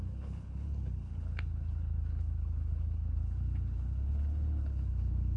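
A motor vehicle's engine running with a steady low rumble that grows louder over the first two seconds, with a couple of faint clicks.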